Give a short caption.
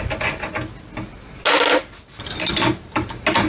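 Steel hand tools and parts clinking and clanking on and around a mini lathe headstock as a C spanner works the spindle lock nuts loose and the nuts are set down. The clinks come irregularly.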